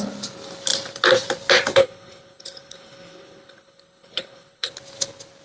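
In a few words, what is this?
food garnishing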